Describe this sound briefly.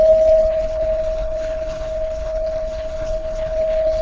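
Tibetan bell sounding a long, steady ringing tone on a single pitch that slowly swells and fades.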